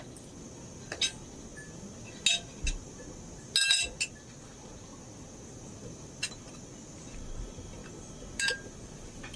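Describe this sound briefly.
Metal cutlery clinking and scraping on ceramic plates as food is cut and served: scattered short clinks.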